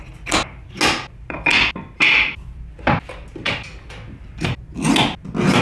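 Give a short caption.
Steel F-clamps and wooden cauls being set down on boards and clamped in place on a wooden workbench.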